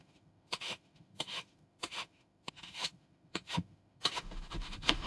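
Hand-held vegetable peeler scraping the skin off an apple in a series of short strokes, roughly one or two a second.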